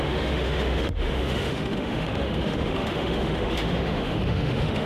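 Heavy rain falling on a wet street and on an umbrella held over the microphone, with wind rumbling on the microphone.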